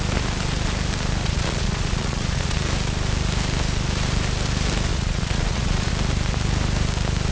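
Steady hiss and low hum of an old film soundtrack's background noise, with a few faint ticks and no other sound.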